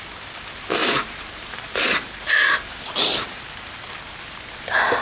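A young woman sniffling tearfully: about five short, breathy sniffs, roughly a second apart.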